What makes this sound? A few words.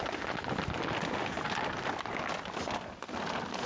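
plastic bag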